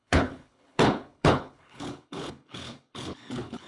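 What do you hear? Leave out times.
Cordless impact driver driving screws with washers through Wedi foam board into the wall studs, in a series of short bursts.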